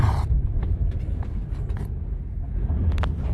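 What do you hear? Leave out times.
Strong gusting wind buffeting a vehicle cab, heard from inside as a heavy, uneven low rumble.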